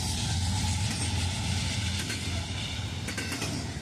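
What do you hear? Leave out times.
Freight train passing close by: double-stack intermodal cars rumbling and clattering over the rails.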